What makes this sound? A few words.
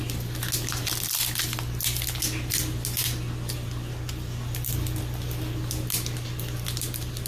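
booster pack wrapper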